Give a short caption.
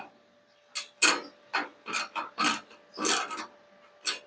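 A small socket ratchet clicking through about ten short back-swings at an uneven pace as it tightens a hex bolt on a sheet-metal bracket.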